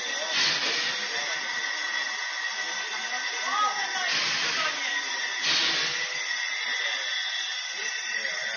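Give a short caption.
Narrow-gauge steam tank locomotive standing with steam hissing steadily.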